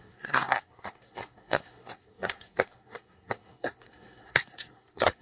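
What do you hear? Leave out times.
Dry chalk being chewed and crushed into crumbs.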